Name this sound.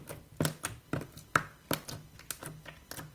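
slime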